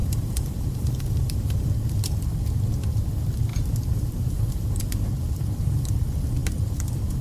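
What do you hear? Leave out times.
Wood fire burning in a fireplace: a steady low rumble with frequent irregular crackles and spits from the burning logs.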